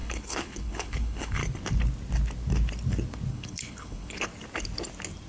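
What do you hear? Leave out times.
Close-up chewing of pan-fried pelmeni.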